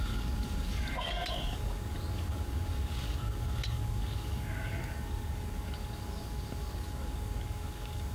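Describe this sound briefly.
Outdoor garden ambience: a steady low rumble with a few faint bird chirps and three sharp clicks spread through it.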